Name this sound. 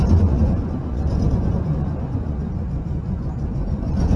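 truck engine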